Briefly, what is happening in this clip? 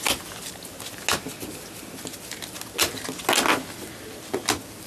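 Panini Mosaic basketball cards clicking and flicking against each other as a stack is thumbed through card by card.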